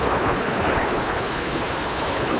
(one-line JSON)
{"title": "Honeymoon Bay, Yilan - the waves", "date": "2014-07-29 16:11:00", "description": "Sound of the waves, Very hot weather, In the beach\nZoom H6+ Rode NT4", "latitude": "24.93", "longitude": "121.89", "altitude": "3", "timezone": "Asia/Taipei"}